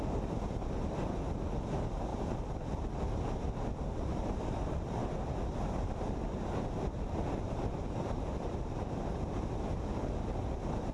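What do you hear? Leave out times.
Steady wind rush over the microphone mixed with tyre and road noise from a vehicle travelling at highway speed.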